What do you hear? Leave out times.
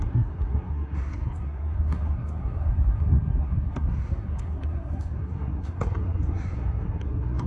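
Tennis balls struck with a racket and bouncing on a hard court.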